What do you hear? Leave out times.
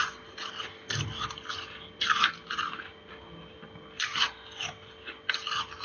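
Close-up crunching and scraping of freezer frost: a spoon scooping the soft frost and teeth biting and chewing it, in irregular short bursts with a few longer, louder crunches.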